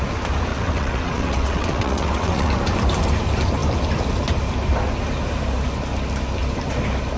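Food cooking over a wood fire: a steady sizzling hiss scattered with small crackling pops, over a low rumble.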